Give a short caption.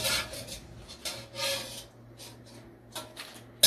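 Stainless wire skimmer clinking and scraping against a steel wok and bowl as boiled shrimp are scooped out.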